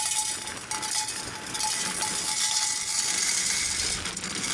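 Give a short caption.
Expanded clay pebbles poured from a plastic bag into a large empty glass jar for a drainage layer: a dense rattling clatter of pebbles hitting the glass and each other.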